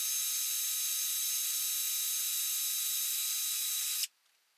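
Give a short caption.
Electric drill boring holes through a thin wooden plate.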